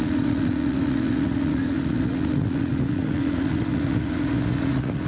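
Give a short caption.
BMW GS motorcycle engine running steadily under way on a narrow road, mixed with wind rush.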